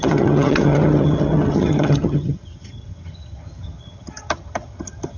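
A Nissan Serena's sliding side door unlatches with a click and rolls open along its track for about two seconds, ending with a knock. Light clicks and rustles follow as hands work at the seat and floor covering inside.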